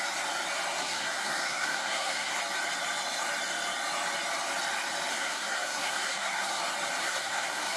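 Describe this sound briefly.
Steady hiss of steam from Southern Railway U class 2-6-0 steam locomotive No. 1638 as it stands ready to depart. There are no distinct exhaust beats.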